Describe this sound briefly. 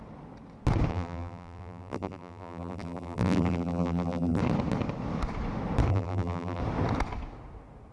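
Daytime fireworks display.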